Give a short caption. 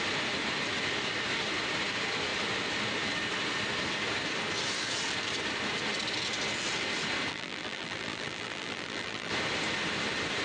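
Industrial production machinery with rollers running steadily: a loud, even mechanical noise with a faint high whine held throughout.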